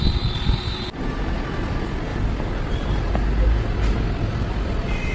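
Steady low background rumble, with a brief break about a second in.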